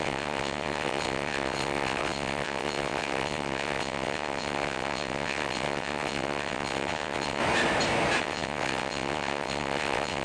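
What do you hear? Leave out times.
Production-line machinery running.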